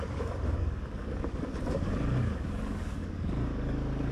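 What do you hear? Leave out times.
Motor vehicle under way on a rough road: a steady low rumble of engine and road noise, with wind on the microphone.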